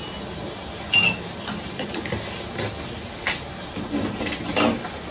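Light clicks and knocks of a metal spoon and jars being handled while coffee is made, with one short ringing clink about a second in and a louder knock near the end.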